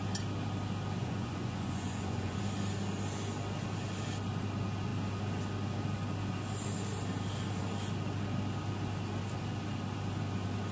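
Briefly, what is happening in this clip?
Electric polishing machine running steadily with a low motor hum, its Scotch-Brite deburring wheel spinning. Several times a scissor blade is pressed against the wheel, giving short bursts of high scrubbing hiss as the burrs are taken off the sharpened edge.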